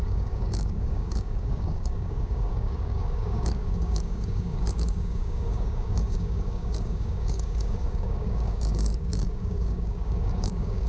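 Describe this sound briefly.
Steady wind rush and low rumble over a GoPro microphone on a racing bicycle moving at speed, with scattered sharp ticks.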